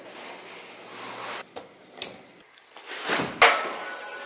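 Apartment door being opened: sharp clicks and a louder clack of the lock and latch, the loudest about three and a half seconds in, after quiet rustling of a backpack being lifted.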